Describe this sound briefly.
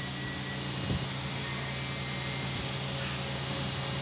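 CNC vertical machining centre running.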